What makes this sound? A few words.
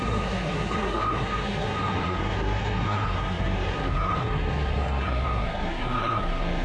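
reversing alarm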